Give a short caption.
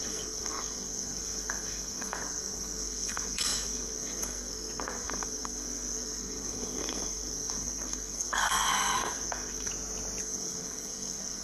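A steady, high insect chorus keeps up in the background. Over it come the scattered clicks and clinks of spoons and forks on plates and bowls.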